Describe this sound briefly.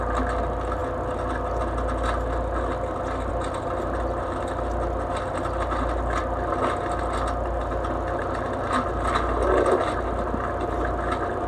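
Electric mobility scooter running: a steady motor whine made of two held tones, with scattered knocks and rattles.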